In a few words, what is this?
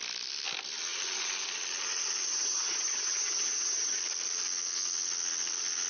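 string trimmer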